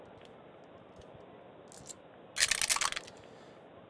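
Tabletop game dice (white and red six-sided dice with a twenty-sided die) rolled into a dice tray: a short clatter of clicks about two and a half seconds in, lasting about half a second.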